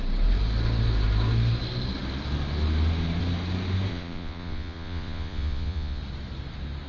Small village, Rain, Traffic Sound